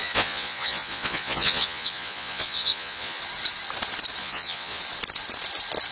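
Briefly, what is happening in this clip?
Toilet paper crinkling and rustling as strips are torn and draped over a person, an irregular scatter of light, sharp crackles.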